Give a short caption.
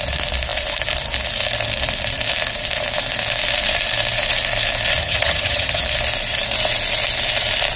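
Chopped green beans and potatoes frying in hot mustard oil in a stainless steel electric kettle: a steady sizzle full of fine crackles.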